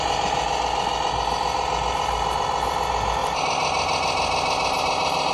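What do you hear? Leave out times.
Radio-controlled model trucks running: a steady engine-like drone with a high whine that rises in pitch a couple of times.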